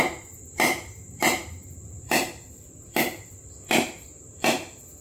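A hammer knocking on the hard shell of a whole coconut held in the hand, to crack it open: seven sharp taps at a steady pace, roughly one every three-quarters of a second.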